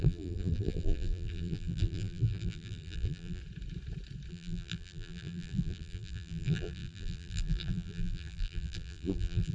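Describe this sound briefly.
Muffled underwater rumble of water moving past the camera housing, with scattered small clicks.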